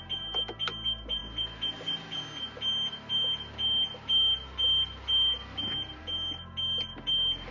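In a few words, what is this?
car chime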